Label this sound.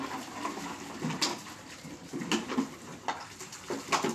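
water splashing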